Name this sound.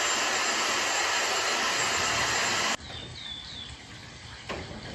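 spray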